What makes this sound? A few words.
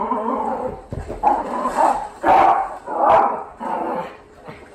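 dog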